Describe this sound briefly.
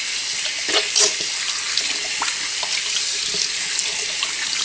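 Kitchen tap running steadily into the sink, a constant hiss, with a few faint knocks.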